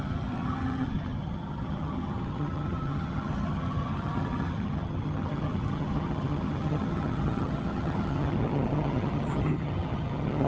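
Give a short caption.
2022 Honda CB500F's parallel-twin engine accelerating hard through the gears.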